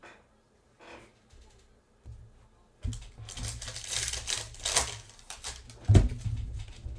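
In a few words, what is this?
card pack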